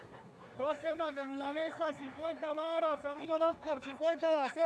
Av. 13 Ote., El Carmen, Puebla, Pue., Mexique - Puebla Arena
Puebla - Mexique
Puebla Arena
Fin du match - Ambiance à l'extérieur de la salle, vente de masques et sandwich divers...
ZOOM H6